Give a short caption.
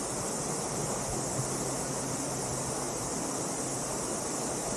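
Steady high-pitched insect chorus, unbroken throughout, over the even rush of flowing stream water.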